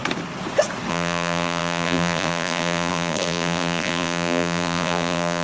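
A bare recurve bow, with no sight or stabiliser, shooting: one sharp string snap about three and a half seconds in, then a faint tick about half a second later, typical of the arrow reaching the target. A few soft handling clicks come before the shot.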